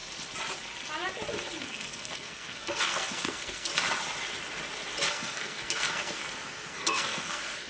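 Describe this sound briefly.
Mutton and potatoes sizzling in hot oil in a large metal kadai while a metal spatula stirs and scrapes the pan.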